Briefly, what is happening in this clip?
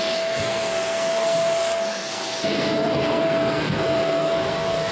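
Upright vacuum cleaner running, its hose wand sucking along the carpet edge at the baseboard: a steady motor whine over a rush of air. The cleaner is pre-vacuuming dirty carpet before it is cleaned.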